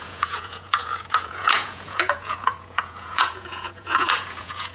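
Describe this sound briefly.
Fingernails tapping and scratching on the textured lid of a plastic tub of body cream.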